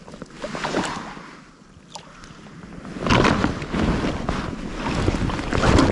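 Water splashing and sloshing in irregular bursts, with a quieter lull about one and a half seconds in and louder splashes from about three seconds in and again near the end.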